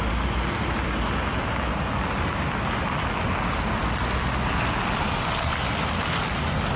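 Steady low rumble and hiss of wind and vehicle noise, swelling slightly about five seconds in.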